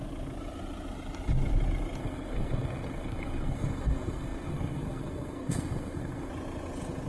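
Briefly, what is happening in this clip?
A car engine idling with a low, steady rumble.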